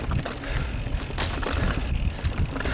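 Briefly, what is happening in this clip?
Mountain bike riding fast down a dirt singletrack trail. The tyres rumble over the ground and wind buffets the microphone, with frequent short clicks and rattles from the bike over the rough ground.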